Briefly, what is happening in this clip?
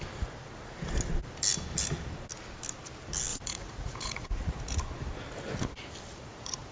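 Hand ratchet clicking in short spells as the turbocharger's housing bolts are tightened back down after the housings have been clocked, with small metal clicks of the tool on the housings.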